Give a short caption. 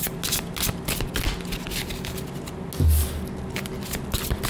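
A tarot deck being shuffled by hand, a soft, rapid, irregular patter of card clicks, with cards now and then falling out of the deck onto the wooden table.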